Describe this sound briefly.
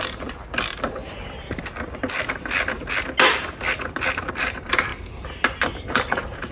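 Ratchet wrench with a 13 mm socket clicking in quick runs as the two bottom bolts holding an oil cooler to its housing are backed out.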